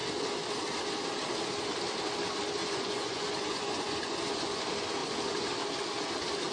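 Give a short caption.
Paddy combine harvester running steadily, its engine and threshing machinery making a loud, even mechanical din.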